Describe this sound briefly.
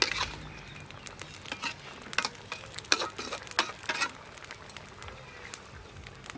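Metal spatula scraping and clinking against a steel wok as eel pieces are stir-fried.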